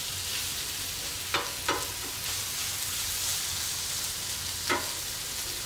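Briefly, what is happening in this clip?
Diced chicken thigh sizzling steadily on a Blackstone griddle's flat steel cooktop.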